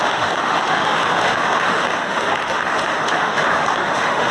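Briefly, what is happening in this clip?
Audience applauding.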